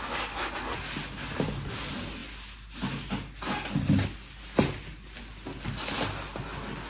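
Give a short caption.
Cardboard box and plastic packaging being handled during an unboxing: scattered knocks and scrapes as the tape is cut and the flaps opened.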